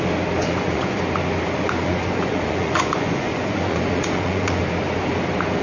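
A screwdriver working the screws of a three-phase electric motor's terminal box: small, irregular clicks and ticks, over a steady low background hum.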